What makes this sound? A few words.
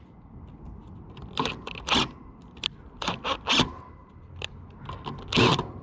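impact driver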